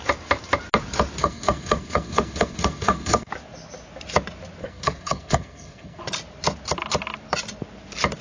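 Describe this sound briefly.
Kitchen knife cutting shallots and ginger on a wooden chopping board.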